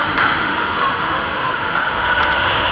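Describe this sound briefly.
Antique farm tractor's engine running as the tractor drives along a road, heard from on board.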